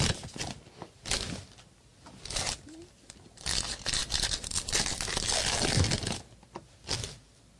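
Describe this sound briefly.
Foil trading-card pack wrappers being torn open and crinkled in hand, in irregular bursts with short quiet gaps between them.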